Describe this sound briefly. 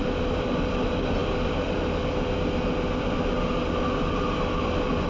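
Berlin S-Bahn class 481 electric train running along, heard inside the passenger car: a steady rumble of the wheels and running gear with a steady hum over it.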